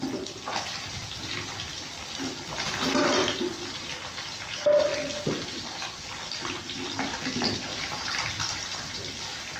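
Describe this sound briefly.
Fish frying in a pan of hot ghee, sizzling steadily, while a spoon scrapes and turns the pieces.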